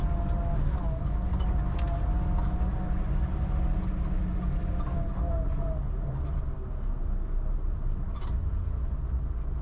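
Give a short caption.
1952 Willys Wagon driving: a steady low engine and road rumble.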